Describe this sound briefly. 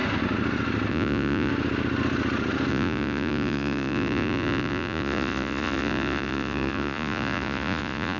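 Triumph Scrambler 1200 XC's 1200 cc parallel-twin engine and exhaust heard from the rider's seat while riding in traffic. The engine note rises and falls several times as the bike accelerates and eases off.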